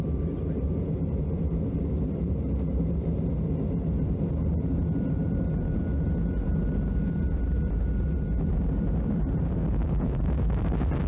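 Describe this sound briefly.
Boeing 737-800's CFM56 jet engines heard from inside the cabin.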